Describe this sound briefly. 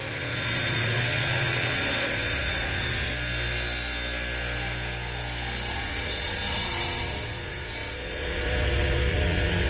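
Radial arm saw running steadily and crosscutting a wooden board, with the blade's cutting noise over the motor's hum for most of the run.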